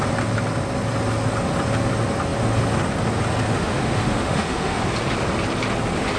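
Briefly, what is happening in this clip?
John Deere 8820 Titan II combine harvesting corn: its turbocharged six-cylinder diesel runs steadily under load, with the rumble of the threshing machinery and corn head, a steady low hum.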